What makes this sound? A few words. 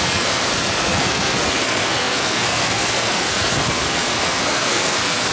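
wind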